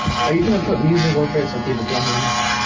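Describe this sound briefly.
Electric hair clippers running with a steady buzz, cutting hair at the back of the head.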